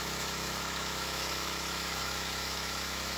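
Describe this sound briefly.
Ruris 751KS walk-behind tiller engine running steadily under load while its eight tine blades churn through the soil.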